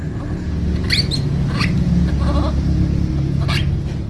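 A small young animal being rubbed dry in a towel gives a few short, high-pitched cries.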